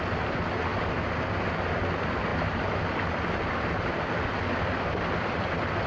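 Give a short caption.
A small stream cascade splashing steadily over rocks into a pool.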